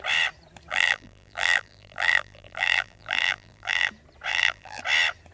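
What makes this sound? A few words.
gull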